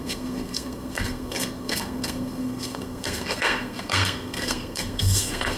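Oracle cards being shuffled by hand: faint, scattered papery card clicks, with two louder snaps about three and a half and four seconds in.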